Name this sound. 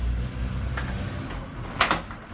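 knocks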